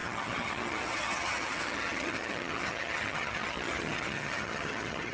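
Model railway train running past on a layout: a steady rolling rumble and rattle that fades in, swells through the middle and fades away near the end.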